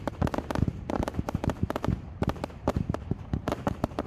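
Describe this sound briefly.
Aerial fireworks display.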